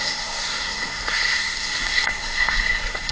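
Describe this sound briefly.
Mountain bike riding over a bumpy grass and dirt trail: a faint steady hiss of tyres and air, with a handful of sharp clicks and knocks as the bike jolts over bumps.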